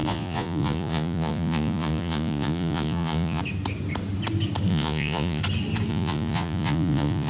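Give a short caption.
Wooden pestle pounding in a wooden mortar, crushing chillies and salt into a wet paste.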